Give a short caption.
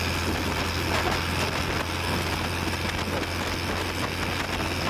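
Small boat engine running steadily at constant speed, a low even drone with wind and water noise over it.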